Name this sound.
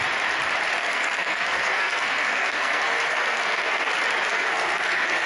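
crowd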